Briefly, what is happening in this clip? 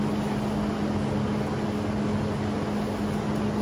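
Steady mechanical hum with a constant low tone over a hiss, and a few faint taps.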